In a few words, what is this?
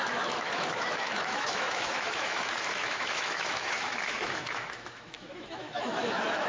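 audience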